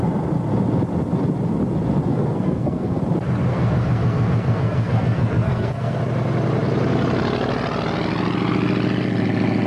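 Car engine running while driving on a gravel road, with the engine note rising in the last few seconds.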